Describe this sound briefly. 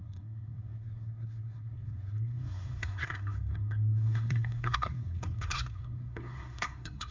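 Scattered light clicks, knocks and clatter of hands handling a duck decoy and a felt-tip marker on a workbench, over a steady low hum.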